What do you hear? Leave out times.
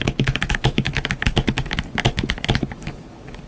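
Typing test on a KBD67 Lite R2 mechanical keyboard with Blueberry Lemon frankenswitches (Outemu Silent Lemon housings, Outemu Blue stems, click jacket and two-stage 62 g springs) under MT3 keycaps. A fast, dense run of non-clicky tactile keystrokes bottoming out.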